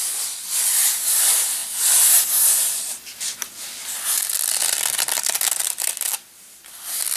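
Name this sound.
fingernail scratching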